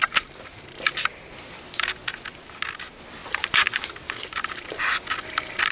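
Spring-powered airsoft M4 being cocked and fired: scattered sharp clicks and short rattling clusters, with a few louder snaps.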